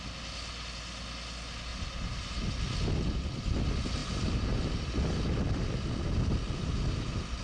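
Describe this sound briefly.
Claas Arion 610 tractor's six-cylinder diesel engine working under load while pulling a plough, running steadily and growing louder as the tractor passes close.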